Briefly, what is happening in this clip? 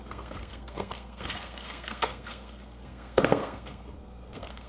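Unpacking noises: irregular knocks, taps and clatters as cardboard boxes and plastic-wrapped pendant-light parts are handled, with short rustles of plastic wrap and cardboard flaps.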